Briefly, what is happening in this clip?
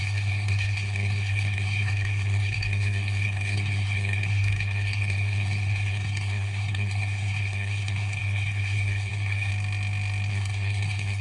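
A few light clicks.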